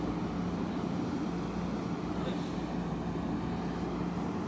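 JCB backhoe loader's diesel engine running at a steady pitch, a constant low drone with no change in speed.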